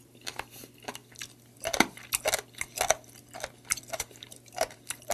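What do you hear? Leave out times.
Close-miked mouth sounds of a person chewing mideodeok (stalked sea squirt).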